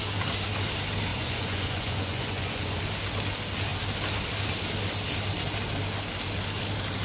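Marinated pork spareribs and garlic sizzling in oil in a nonstick frying pan: a steady, even hiss, with a low steady hum underneath.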